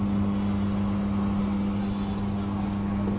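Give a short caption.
Electric sugarcane juice machine (Mr. Real Cane) running with a steady low hum as a sugarcane stalk is fed in and crushed.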